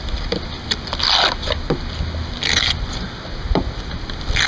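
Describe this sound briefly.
Hand scraper blade (a 5-in-1 painter's tool) scraping and prying rotted, water-damaged wood and styrofoam core out of a trailer bunk panel.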